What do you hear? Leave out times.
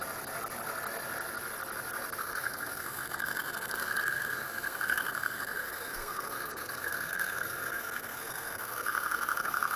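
Bridgeport milling machine spindle running while a half-inch two-flute end mill climb mills a full-depth slot in 6061 aluminum.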